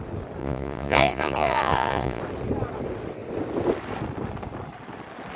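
Wind buffeting the phone's microphone on an open beach, over a steady wash of surf. About half a second in, a brief high-pitched voice rings out with a rising and falling pitch.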